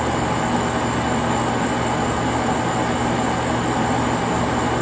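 Steady night-time background noise: an even hiss with a low, constant hum and a thin, unbroken high-pitched tone above it, with no distinct events.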